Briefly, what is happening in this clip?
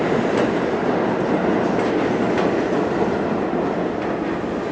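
R46 subway train rolling into the station and braking: steel wheels rumbling and clacking on the rails, fading steadily as it slows.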